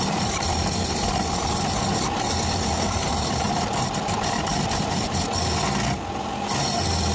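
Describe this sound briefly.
Combination belt and disc sander running faintly, with a block of pallet wood pressed against the sanding disc and scraping as its corners are sanded round.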